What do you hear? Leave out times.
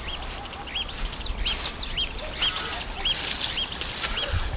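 Summer field ambience: a steady, high, pulsing insect trill, with scattered faint bird chirps and occasional short clicks and rustles from plants and tomatoes being handled.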